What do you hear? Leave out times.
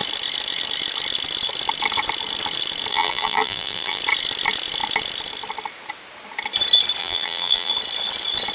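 Hand tools clicking and tapping against wood and the workbench, scattered light knocks over a steady high hiss.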